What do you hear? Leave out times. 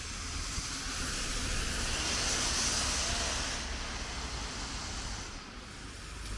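Road traffic passing on a wet street.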